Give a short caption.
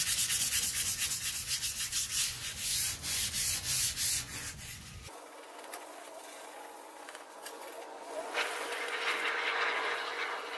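Hand sanding of the metal toolbox.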